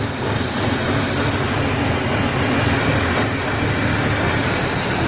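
Volvo 850 T5's turbocharged 2.3-litre five-cylinder engine idling steadily, heard close up in the engine bay, running near normal now that its leaking vacuum lines have been reconnected.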